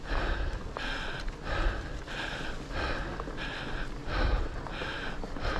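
Heavy, fast breathing of a rider inside a full-face helmet, right at the chin-mounted microphone, about two breaths a second, over a steady low rumble.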